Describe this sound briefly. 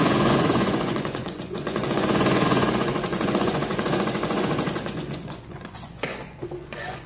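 Domestic straight-stitch sewing machine running in several stretches with pauses between, sewing a seam along a neckline.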